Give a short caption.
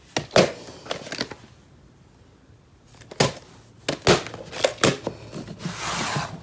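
Plastic VHS cassettes and clamshell cases being handled on a wooden surface: a string of sharp clicks and knocks as they are tapped, set down and moved.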